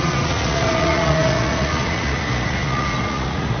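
Thin distant whine of a Durafly Spitfire foam RC model's electric motor and propeller flying at full power, steady in level and shifting slightly in pitch.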